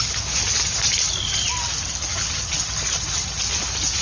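Forest ambience: a steady high-pitched hiss or buzz with low rumble beneath, and a couple of faint short chirping calls a little over a second in.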